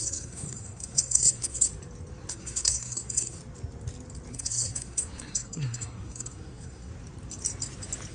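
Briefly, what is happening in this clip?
Small metal pieces jingling in short, irregular clusters, from something shaken in a woman's hands. A faint steady hum runs underneath.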